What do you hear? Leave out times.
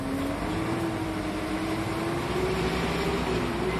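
Renault R312 city bus's diesel engine heard from inside the cabin.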